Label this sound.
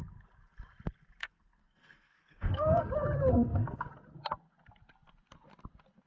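bubbles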